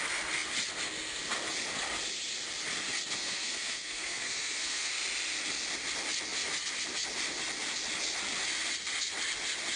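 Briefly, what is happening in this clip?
High-velocity dog dryer (blaster) running steadily, a loud rush of blown air with a faint steady motor whine and a rapid fluttering pulse in the airflow.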